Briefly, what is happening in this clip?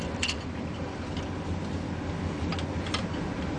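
Water boiling in a glass beaker on a hot plate: a steady low rumble with scattered small ticks and pops, growing slightly louder.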